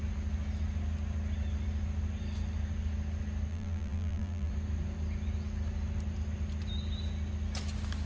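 Outdoor ambience dominated by a steady low hum, with a few faint, brief high chirps. Near the end comes a short burst of rustling.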